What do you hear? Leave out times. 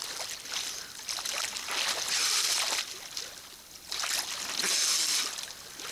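Small waves sloshing and lapping against a camera at the waterline, in irregular splashy surges.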